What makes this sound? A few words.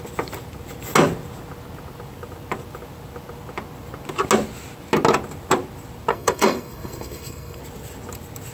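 cordless drill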